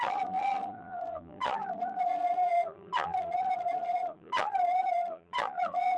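Old cocker spaniel howling along to a television commercial. It is a string of about seven howls, each roughly a second long, that start with a high yelp and then settle onto one held note.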